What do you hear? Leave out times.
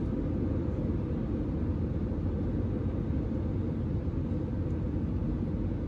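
Steady low drone inside the cabin of an Airbus A320-200 in flight: engine and airflow noise heard from a window seat over the wing, with a faint steady whine above it.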